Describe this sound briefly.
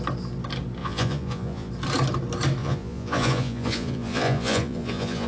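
Irregular light clicks and taps of a utensil against a pan as rice is added to chicken and stirred, over a steady low hum.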